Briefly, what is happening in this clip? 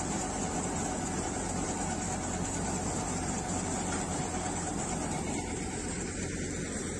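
J.S multicrop thresher running steadily while threshing urad plants: a continuous loud drone with a steady whine, over a low engine hum.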